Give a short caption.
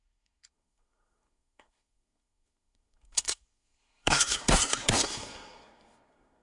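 Winchester 1873 lever-action rifle firing black-powder cartridges.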